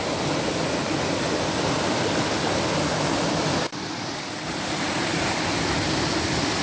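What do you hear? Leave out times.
Fast-flowing stream water rushing and churning in a steady, even rush.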